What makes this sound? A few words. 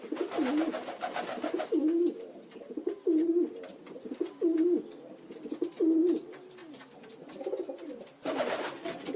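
pigeon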